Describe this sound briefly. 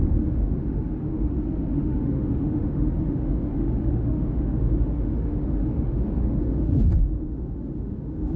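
Steady low rumble of a car driving at highway speed, heard from inside the cabin.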